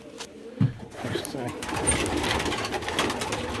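Many domestic pigeons (New York flights) cooing together in a loft, the overlapping calls swelling after a knock just under a second in.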